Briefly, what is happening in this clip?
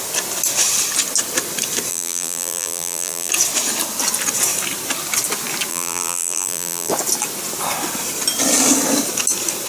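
A person eating close to the microphone: chewing food, with chopsticks clicking against a wooden bowl and a few short slurps from the bowl.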